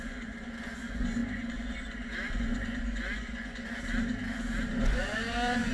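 Motorcycle engines idling, swelling in level every second or so. About five and a half seconds in, a higher engine note rises and falls.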